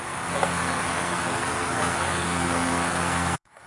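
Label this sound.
ambient noise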